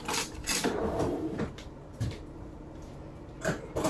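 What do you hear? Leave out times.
Kitchenware clattering: a metal oven tray being handled.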